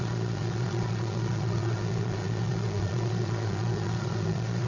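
Steady low hum with an even hiss over it, unchanging throughout: background room tone.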